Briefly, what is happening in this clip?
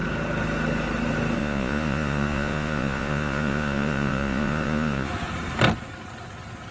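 Small boat's outboard engine running steadily.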